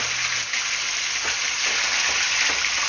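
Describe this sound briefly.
Soy-marinated pork pieces sizzling in hot oil in a wok as they are first fried.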